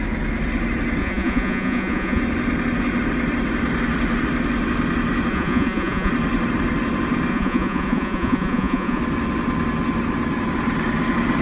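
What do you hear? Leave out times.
A self-built 1:8 scale RC tractor running under load as it pushes sand with its front blade.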